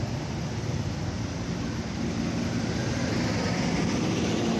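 Steady outdoor background noise with a low hum that grows louder over the last few seconds, then cuts off suddenly.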